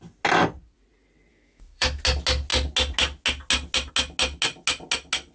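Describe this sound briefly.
Steel lathe slide parts and a brass spindle nut being handled and fitted by hand: scattered light clicks, a sharp knock.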